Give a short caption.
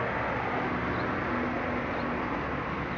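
Road traffic on a bridge: a steady rumble and hiss that swells as vehicles pass.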